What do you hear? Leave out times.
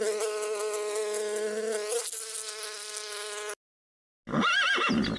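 A string of separate animal calls with short breaks between them.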